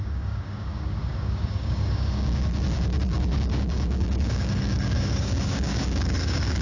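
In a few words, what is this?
train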